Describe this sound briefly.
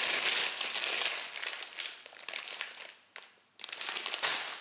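Crinkly plastic bags full of Lego bricks being handled, the loose bricks rattling inside. It comes in several bouts.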